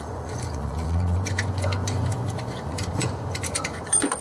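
Scattered metallic clicks and taps of a wrench working the alternator's tensioner bolt, with a louder cluster of clicks near the end. A low hum sounds through the first half and fades out.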